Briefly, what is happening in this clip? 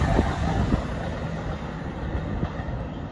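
NJ Transit passenger train of multilevel coaches passing the platform.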